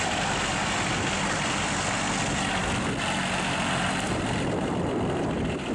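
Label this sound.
tractor engine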